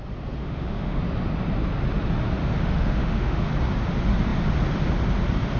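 Wind on the microphone over ocean surf, a steady rushing noise heaviest in the low end that grows louder over the first couple of seconds.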